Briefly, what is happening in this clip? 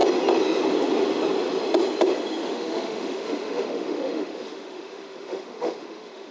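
JR West 105 series two-car electric train passing close by and pulling away: steady wheel-on-rail running noise with pairs of clicks as the bogies cross track joints.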